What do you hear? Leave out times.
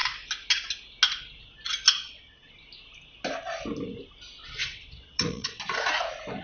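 Kitchen utensils clinking and scraping as yogurt is emptied from a bowl into a karahi.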